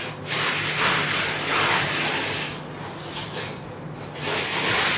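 Soft rubbing and sliding of cardboard jigsaw pieces and a hand over a fabric tablecloth, in several short swishes of a second or less.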